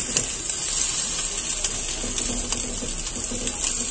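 Oil sizzling steadily under sardine-and-egg omelette patties frying crisp in a pan, with scattered small crackles.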